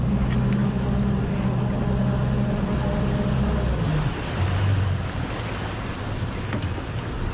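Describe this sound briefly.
Bank of Suzuki outboard motors on a sport-fishing boat running under throttle, with a steady engine note over the rush of water and wind.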